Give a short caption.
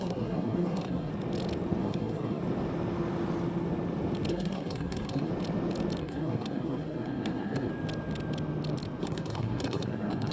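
2016 Zero DSR electric motorcycle riding along a town road: steady wind and tyre noise with a faint high electric-motor whine whose pitch drifts with speed, and frequent small rattling ticks.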